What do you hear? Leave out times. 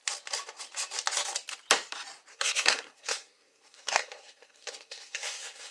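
Paper packet of onion soup mix rustling and crinkling as it is worked open by hand.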